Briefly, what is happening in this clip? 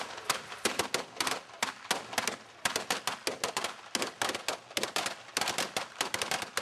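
A string of firecrackers going off in a rapid, continuous crackle of sharp bangs.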